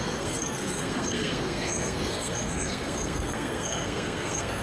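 Insects chirping in a high-pitched, evenly repeating pulse about two to three times a second, over steady low outdoor background noise.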